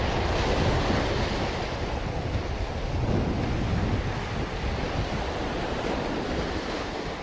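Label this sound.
ocean waves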